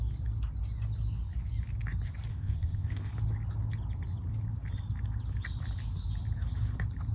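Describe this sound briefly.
A cat eating from a plate, chewing and crunching kibble and wet food in small irregular clicks. A bird chirps repeatedly in short falling calls, in several bursts, over a steady low hum.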